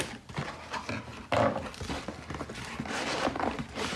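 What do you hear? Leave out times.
Cardboard shipping box being opened and unpacked by hand: an irregular run of cardboard scrapes, rustles and knocks.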